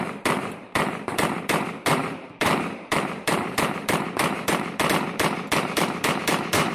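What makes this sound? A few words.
pistol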